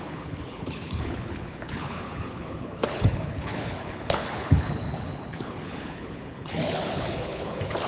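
Sharp hits and deep thuds in a large, echoing hall: two pairs of impacts, about three and four and a half seconds in, over a steady background murmur.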